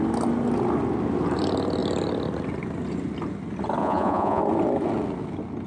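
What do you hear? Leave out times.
Harley-Davidson motorcycles riding in one after another, their V-twin engines running and revving, the sound swelling and fading as each bike passes.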